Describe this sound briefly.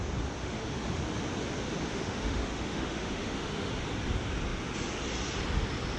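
Small surf waves breaking and washing up a shallow sandy beach, with wind buffeting the camera microphone in gusts.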